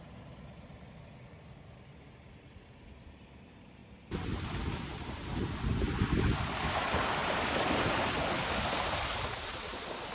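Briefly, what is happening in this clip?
Truck driving along a sandy dirt forest road: a low steady rumble of tyres and engine.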